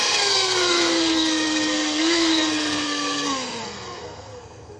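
Electric hand mixer whirring as its beaters churn soap batter, its pitch stepping down a little about half a second in, then sliding down and fading over the last second and a half as it is switched off and spins to a stop: the batter has reached medium trace.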